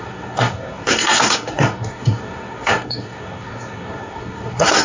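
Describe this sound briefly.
Hockey card boxes and packs being opened and the cards handled: irregular crinkling and rustling of wrappers and light clicks, in short bursts with brief pauses between.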